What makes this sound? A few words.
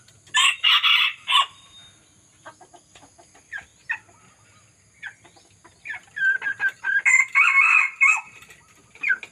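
rooster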